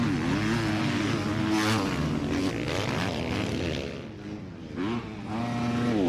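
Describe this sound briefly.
Motocross bike engines revving hard on a dirt track, the pitch climbing and dropping over and over as the riders open the throttle and shift gears.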